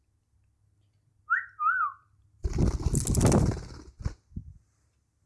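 A pet budgerigar whistles two short notes, the first rising, the second wavering. About a second later comes a loud rustling flurry lasting over a second, then two soft clicks.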